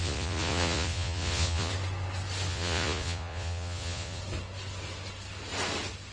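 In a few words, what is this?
plastic sheeting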